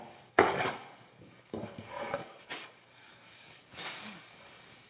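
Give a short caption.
A wooden board rubbed and slid against a wooden workbench top to mark its high spots while it is flattened by hand, with a few wooden knocks.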